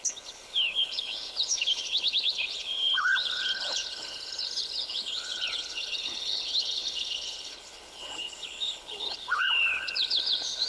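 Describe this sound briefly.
Small wild birds chirping and twittering: many quick, high, gliding notes and short trills, with a few lower whistled notes now and then.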